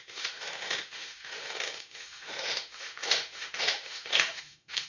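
Long fabric scissors cutting through folded layers of brown kraft pattern paper: repeated snips with paper rustling, stopping about five seconds in.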